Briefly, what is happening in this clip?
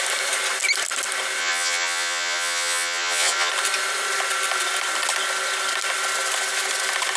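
Small scratchy taps and rustles of a dye applicator being dabbed and brushed over quilted lambskin leather as black leather dye is applied, over a faint steady hum.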